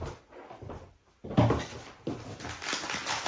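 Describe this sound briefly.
A cardboard gift box and papers being handled on a table: a few knocks and bumps.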